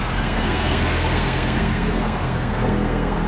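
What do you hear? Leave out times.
Steady wind and road noise on the microphone while cycling on a road, with motor-vehicle noise mixed in.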